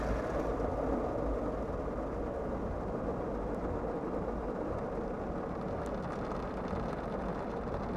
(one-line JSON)
{"title": "Washing Car Service", "date": "2011-03-08 13:50:00", "description": "Inside a car being washed! Applied limiter.", "latitude": "41.40", "longitude": "2.13", "altitude": "129", "timezone": "Europe/Madrid"}